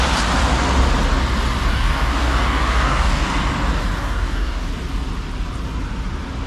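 A car passing on a street, its tyre and engine noise fading away about three and a half seconds in, over a steady low traffic rumble.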